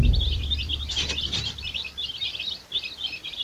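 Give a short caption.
A brood of Aseel chicks peeping in a continuous, dense, high-pitched chorus.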